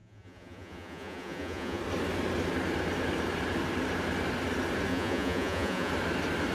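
A mini rice thresher running, its spiked threshing drum spinning with a steady mechanical rumble and rattle. It grows louder over the first two seconds, then holds steady.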